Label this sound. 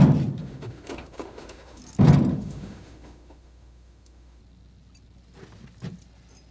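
door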